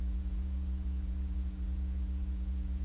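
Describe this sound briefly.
Steady electrical mains hum: a low buzz with a few fainter fixed tones above it, unchanging throughout, and no other sound.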